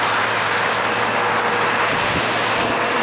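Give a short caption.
Steady traffic noise.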